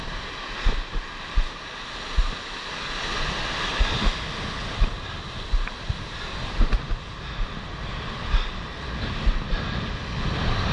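Wind buffeting the microphone in repeated low thumps over the steady wash of breaking surf and whitewater.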